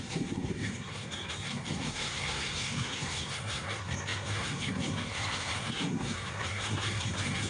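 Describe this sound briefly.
Heavy diesel earthmoving machinery working.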